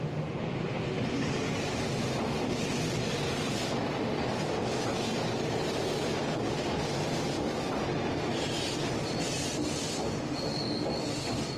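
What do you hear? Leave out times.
Meitetsu electric trains running through a station: a steady rumble and clatter of steel wheels on rail.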